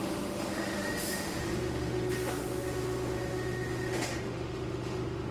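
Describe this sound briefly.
Stockholm metro C6 car running underground as it pulls away.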